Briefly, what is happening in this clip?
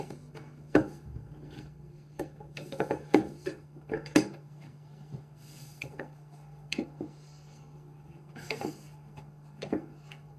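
Mora Companion carbon-steel knife cutting into a pine block, with irregular short scraping strokes and clicks as the blade bites into the wood and shavings break away, some strokes coming in quick clusters.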